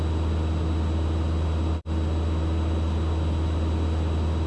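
Steady in-cabin drone of a 1964 Mooney M20E in level cruise. Its four-cylinder Lycoming IO-360-A1A engine and propeller run at a cruise setting of 23 inches of manifold pressure, giving a deep, even hum with a fainter steady tone above it. The sound drops out for an instant about two seconds in.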